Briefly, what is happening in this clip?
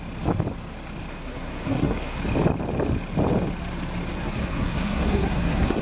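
Automated side-loader garbage truck working a recycling cart: the diesel engine runs steadily under the hydraulic arm as it lifts, dumps and sets down the cart, with repeated clunks and knocks of the cart and arm.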